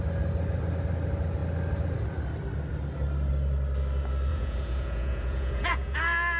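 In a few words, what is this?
tractor engine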